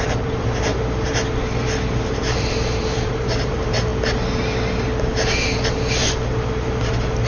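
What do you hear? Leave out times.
Pencil sketching on paper: quick, irregular scratchy strokes, over a steady low hum.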